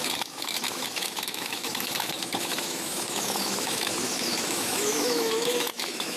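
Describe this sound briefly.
Corded electric drill spinning a wire wheel brush against the old jigsaw's metal: a steady motor whine under a harsh scratching hiss, the pitch sagging as it is pressed harder.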